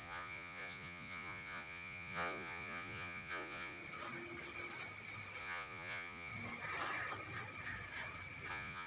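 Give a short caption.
Crickets chirping in a steady, high, fast-pulsing trill.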